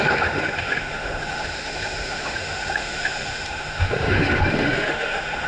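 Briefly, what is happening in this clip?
Scuba diver breathing underwater through a regulator.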